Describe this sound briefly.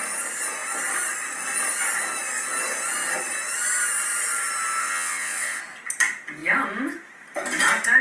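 Electric mixer running steadily at speed, beating white chocolate and flour into a whipped egg-and-sugar brownie batter.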